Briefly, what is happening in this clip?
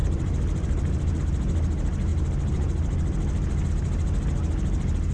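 Helicopter engine and rotor noise heard inside the cabin in steady flight: a loud, unchanging low drone with a hiss of wind over it.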